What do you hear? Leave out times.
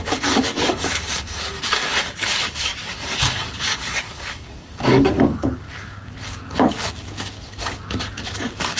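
Cloth rubbing Danish oil into a wooden saw handle: a quick, uneven run of rubbing strokes, with a few sharp knocks.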